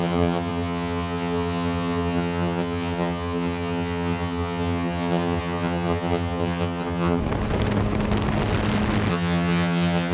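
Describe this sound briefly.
Xiro Explorer G quadcopter's electric motors and propellers whining steadily, picked up by the onboard camera with wind buffeting the microphone.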